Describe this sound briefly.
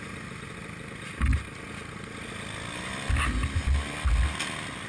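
Dirt bike engines idling steadily.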